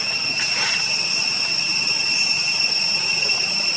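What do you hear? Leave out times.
Steady insect chorus: a continuous high-pitched drone at an even pitch, with a higher tone above it, with no break.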